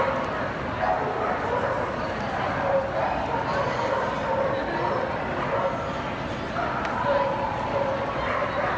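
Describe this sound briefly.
Dogs barking and yipping here and there over a steady murmur of indistinct crowd chatter in a large indoor show hall.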